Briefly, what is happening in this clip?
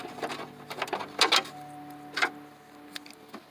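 Sharp metallic clicks and taps of small bolts and the metal license-plate mounting panel being handled by hand.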